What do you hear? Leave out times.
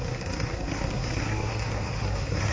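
JCB 3DX backhoe loader diesel engines running and revving up and down under hydraulic load as the backhoe arms are worked.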